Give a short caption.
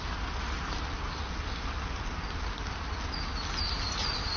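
Outdoor rural ambience: a steady hiss with a constant low rumble and faint, repeated high chirping calls.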